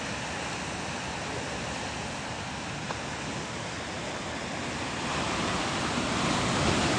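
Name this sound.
ocean surf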